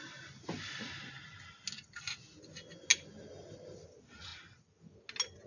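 A few light metallic clicks and clinks of small steel parts being handled: rocker arms, their pivots and bolts set onto the engine's valvetrain, with faint rubbing in between. The sharpest click comes about two and a half seconds in.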